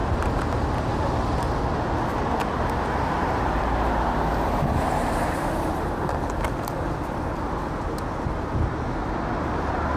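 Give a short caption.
City street traffic noise: a steady wash of passing cars.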